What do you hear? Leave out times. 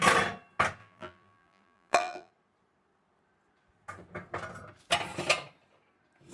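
Kitchen pots and vessels clattering and clanking in several quick bursts as they are rummaged through in search of a cooking pot.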